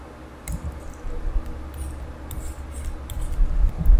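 Scattered light clicks and taps from a pen stylus on a drawing tablet, with a few low bumps, as a box is drawn around the written answer.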